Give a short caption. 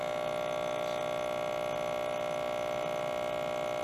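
Small electric air-and-vacuum pump running steadily in vacuum mode, drawing water through tubing into a glass carboy.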